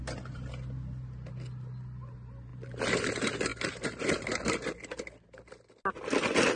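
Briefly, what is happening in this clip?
Die-cast toy cars clattering and rattling against each other in a plastic basket, in two loud bursts.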